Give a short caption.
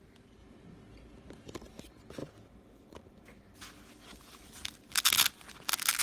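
Clear plastic packet crinkling as it is opened and handled.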